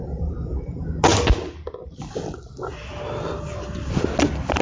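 A Diana AR8 N-TEC gas-ram (nitro piston) break-barrel air rifle firing a .22 pellet: one sharp, loud shot about a second in, with a brief tail. Near the end, a quick series of metallic clicks as the barrel is broken open to cock it.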